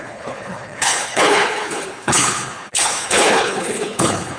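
A stunt scooter boardsliding twice on a low metal rail: each time a loud clank as the deck lands on the rail, a scraping slide along it that fades, then a knock as the wheels come down on the concrete floor.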